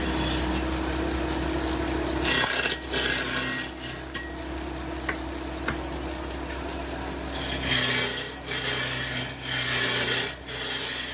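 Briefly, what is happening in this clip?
Wood turning on a belt-driven lathe: a hand-held chisel scraping and cutting into a spinning wooden cot-leg blank, the scraping coming and going, over a steady low hum from the lathe's drive.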